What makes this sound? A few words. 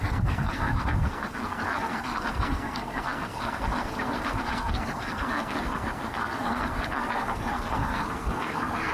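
duck flock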